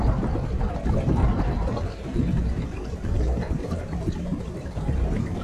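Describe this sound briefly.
Water rushing and splashing along the hull of a model Severn Trow sailing heeled over in a fresh breeze, with wind buffeting the microphone.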